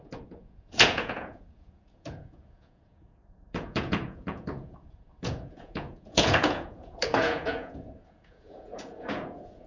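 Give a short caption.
Foosball table in play: irregular sharp clacks as the plastic figures strike the ball and the ball hits the table, some louder shots among lighter taps.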